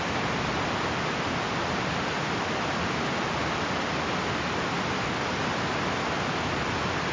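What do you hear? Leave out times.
Water rushing over a low river dam: a steady, even rush of falling and churning water.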